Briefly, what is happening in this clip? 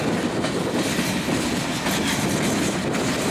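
Freight cars rolling past with a steady rumble and clatter of wheels on rail.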